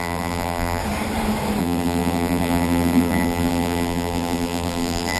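Wind rumbling on the microphone, with a steady low hum that swells through the middle and two short high beeps about two seconds apart near the end.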